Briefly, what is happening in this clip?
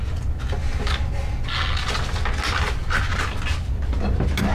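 Monokote plastic heat-shrink covering film crinkling and rustling as it is handled and folded by hand, with a few light clicks.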